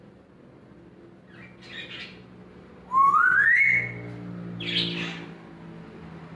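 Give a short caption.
Congo African grey parrot making short raspy calls.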